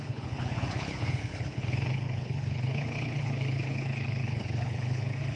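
Motorcycle engine running with a steady low drone, heard from the sidecar of a tricycle while riding through street traffic.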